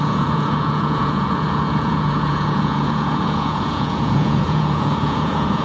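John Deere farm tractor's diesel engine running steadily as the tractor drives along a road.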